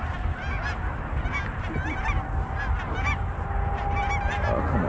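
A flock of geese honking faintly overhead, many short calls overlapping.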